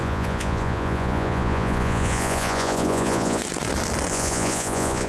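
Small ground fountain firework catching about two seconds in and spraying sparks with a loud, steady hiss, after a few sharp clicks near the start.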